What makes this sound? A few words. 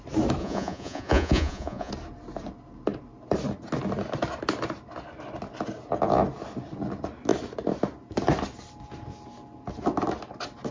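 plastic wrap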